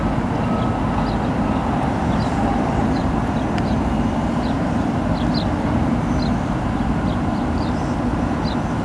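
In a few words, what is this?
ship engine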